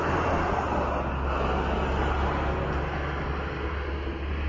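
Street traffic: a large vehicle drives past with a steady low rumble and a faint high whine that falls in pitch, its noise easing off in the second half.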